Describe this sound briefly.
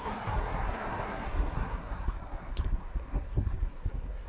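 Wind buffeting the camera microphone: a low rumble that swells and dips, with a faint steady hum underneath.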